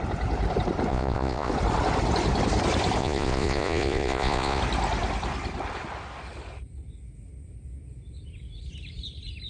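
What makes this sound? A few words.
wind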